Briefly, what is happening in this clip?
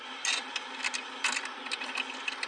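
Scattered metal clicks and clunks as lathe parts are handled and a chuck is fitted.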